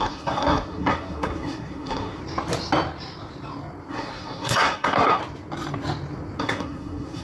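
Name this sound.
spoon and pan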